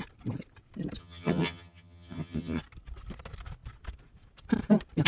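Fast-forwarded sound: a man's muttering and the handling of parts, sped up into quick chattering bursts several times a second, with a few sharp clicks. The loudest bursts come near the end.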